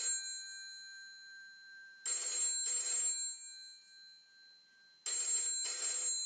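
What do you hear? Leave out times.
Bell of a GPO 746 rotary-dial telephone ringing in the British double-ring cadence.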